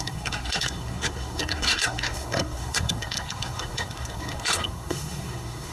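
Irregular small metallic clicks and clinks of a hex tool working a small 4 mm Allen-head bolt and washer into a compressor mounting bracket, with a few sharper clinks about a half, two, and four and a half seconds in, over a low steady hum.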